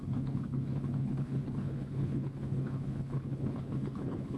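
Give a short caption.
Hawker Hurricane's Rolls-Royce Merlin V12 piston engine running on the ground with its propeller turning.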